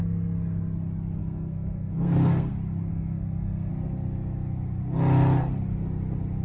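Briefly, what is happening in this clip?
Straight-piped, catless exhaust of a Dodge Charger Scat Pack's 392 Hemi V8 under way, heard from inside the cabin with the windows down. It runs as a steady deep drone.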